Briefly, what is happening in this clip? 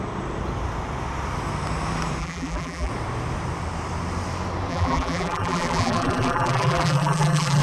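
City road traffic heard from a moving bicycle: a steady rush of road noise. Motor vehicles pass in the lanes alongside.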